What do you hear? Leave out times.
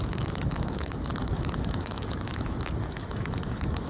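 Outdoor wind on the camera microphone: a steady rumble with dense crackling throughout.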